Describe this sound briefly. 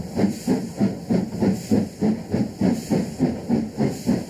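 LMS Hughes 'Crab' 2-6-0 steam locomotive No. 13065 working hard up Medstead bank.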